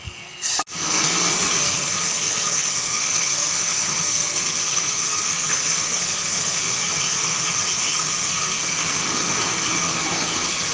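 Sawmill saw cutting timber: a loud, steady whine over noise that starts abruptly about half a second in and runs on without a break.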